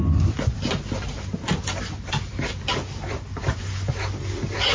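A dog being rubbed down on a hard floor: irregular clicks of its claws on the tile, with fur and jacket rustling and a short breathy noise near the end. A low engine rumble cuts off about half a second in.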